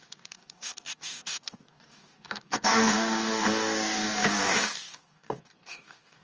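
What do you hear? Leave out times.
Parkside cordless drill with a stepped drill bit cutting through thin steel sheet, enlarging a hole to about 26 millimetres.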